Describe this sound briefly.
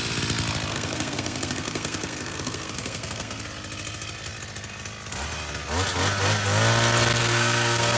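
Petrol string trimmer engine running just after a pull start, at an uneven idle that sags in pitch a couple of times.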